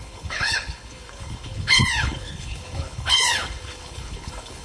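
A bird calling three times, about a second and a half apart, each call rising and then falling in pitch.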